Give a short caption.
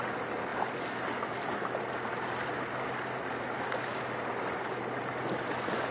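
Steady engine hum of the small boat carrying the microphone, with water washing around the hull and wind buffeting the microphone.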